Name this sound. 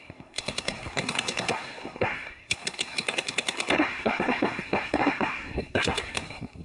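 paintball marker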